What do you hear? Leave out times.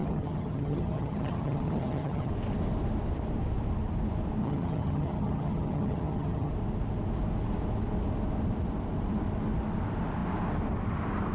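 Steady rumble of a car driving, engine and tyre noise with a low hum, and a few brief louder swells of passing noise.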